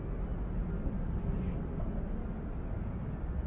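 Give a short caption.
City street ambience: a steady low rumble of traffic.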